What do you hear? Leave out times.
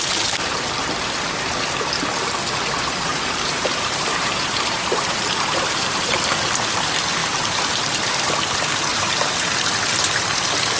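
Water trickling and splashing down a wet rock face in thin falling streams, a steady hiss of spattering drops.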